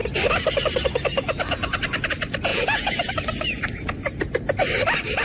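A person laughing hard: a long run of quick, high-pitched laughs with brief breaks for breath.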